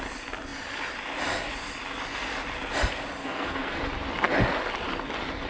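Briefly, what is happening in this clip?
Bicycle tyres rolling over a rough gravel dirt road, a steady rough noise with scattered knocks and clicks from stones and the bike rattling.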